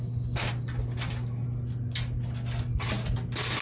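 Handling noises as a meat thermometer probe is pulled from a roast on a smoker grate and its wire gathered up: several short crinkles and clicks, busiest near the end, over a steady low hum.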